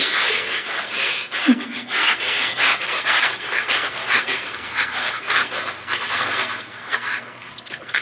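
Stifled laughter: a run of quick breathy puffs and snorts through the nose and mouth, about two a second, with one brief voiced sound about one and a half seconds in.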